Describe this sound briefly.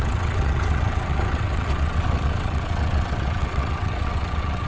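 Vehicle engine running steadily at low speed as a flatbed pickup slowly hauls a tractor along a gravel road: a continuous low rumble.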